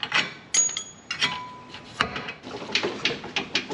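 Hand tools knocking and clinking on steel suspension parts as a rear shock absorber is taken off: a run of irregular sharp clanks and taps, with a short metallic ring after a couple of the strikes.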